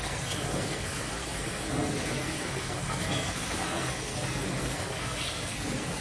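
Steady rush of falling and flowing water from a waterfall.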